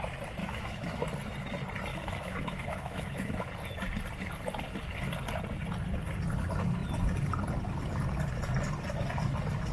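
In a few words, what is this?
water pouring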